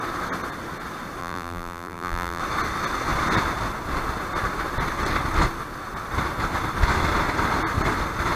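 Sea waves breaking and washing over shore rocks, a steady rushing surf that swells and eases, with a few heavier low knocks from about five and a half seconds in. Wind rumbles on the microphone underneath.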